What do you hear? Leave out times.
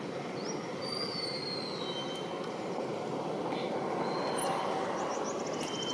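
A motor vehicle passing by.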